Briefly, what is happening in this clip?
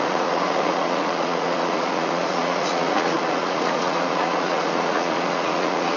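Steady cabin noise inside a Boeing 737-700 airliner on descent: the drone of its CFM56-7B engines and air rushing past the fuselage.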